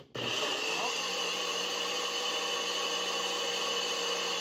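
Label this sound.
blender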